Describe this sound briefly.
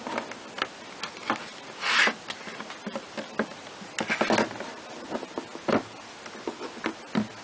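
Handling noise: scattered, irregular clicks and knocks.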